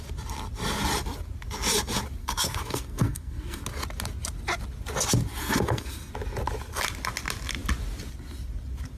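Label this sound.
slime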